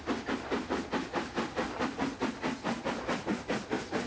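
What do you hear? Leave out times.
LMS Royal Scot class three-cylinder 4-6-0 steam locomotive 46100 under steam.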